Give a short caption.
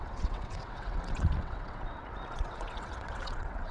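Shallow river water gurgling and sloshing around the legs of someone wading, with uneven low rumbles of wind on the microphone.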